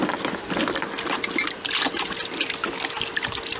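Water sloshing and splashing in a plastic tub holding koi as it is carried along in a garden cart, in an irregular run of splashes and knocks.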